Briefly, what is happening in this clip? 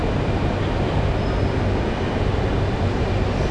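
Singapore MRT Circle Line train rumbling through the underground station behind the platform screen doors, a steady low rumble with a hum.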